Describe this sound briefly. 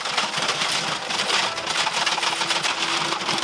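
Washing machine drum spinning at full power, winding in steel chains that rattle and clank on concrete as they drag kettles and a toaster: dense, continuous metallic rattling.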